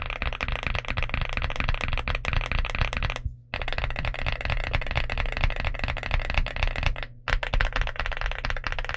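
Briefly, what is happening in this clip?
Continuous typing on a Leobog Hi98 aluminum 1800-layout mechanical keyboard with Leobog Barbie linear switches and PBT Cherry-profile keycaps: a dense, rapid run of key strokes, close-miked, broken by a few short pauses.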